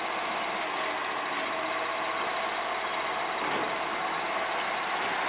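Diesel engine of an Iveco Acco garbage truck running steadily while its Bucher side-loader arm tips a wheelie bin into the hopper.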